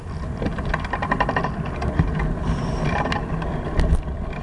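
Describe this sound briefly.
Bicycle setting off from a stop: a few sharp clicks.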